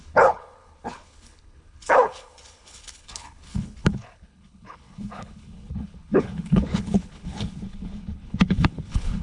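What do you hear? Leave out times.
Dog barking at a bayed, wounded wild boar hog: short barks, single and in quick runs of three or four.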